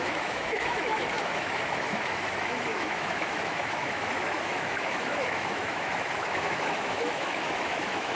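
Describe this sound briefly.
Shallow stream rushing and burbling steadily over and between boulders.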